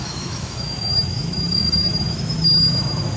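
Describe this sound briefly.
A motor vehicle running by, its low engine hum shifting in pitch.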